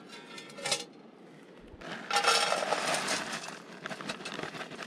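Dry stuffing mix pouring out of a crinkling foil pouch and rattling into a small metal cooking pot, heaviest for about a second from two seconds in, then a few scattered ticks as the last bits fall.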